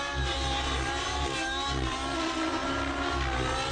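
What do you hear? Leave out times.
SAB Goblin Raw Nitro RC helicopter's OS 105HZ-R nitro engine and rotor running in flight, its pitch repeatedly dipping and rising again as the helicopter manoeuvres, with several short louder peaks.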